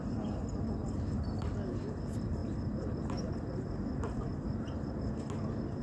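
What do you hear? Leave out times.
A basketball bouncing on an outdoor concrete court.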